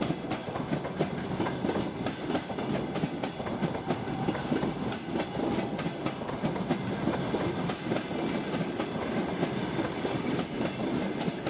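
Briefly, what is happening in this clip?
Passenger train coaches rolling past, with a continuous rumble and wheels clicking over the rail joints.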